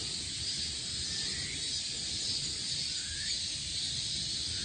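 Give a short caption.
Woodland insects making a steady high buzz.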